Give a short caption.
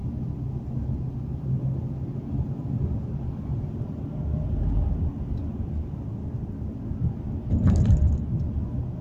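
Steady low road and engine rumble heard from inside a moving car's cabin.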